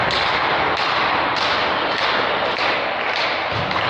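Volleyball being played on an indoor gym court: a series of sharp thuds, roughly one every half second to second, over the steady din of a large hall.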